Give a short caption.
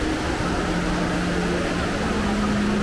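Busy shopping-mall atrium ambience: a steady, even hiss with an indistinct murmur of many distant voices.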